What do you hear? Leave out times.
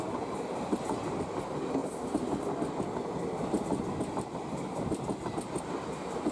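The coaches of a passenger train rush past on the adjacent line, heard from another moving train, with a dense, rapid clickety-clack of wheels over rail joints.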